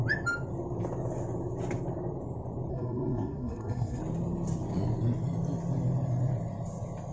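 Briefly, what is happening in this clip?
Daihatsu van's engine running at low speed while the van is manoeuvred to park, heard from inside the cabin.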